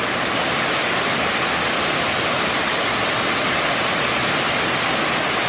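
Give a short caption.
Waterfall cascading down a rock face.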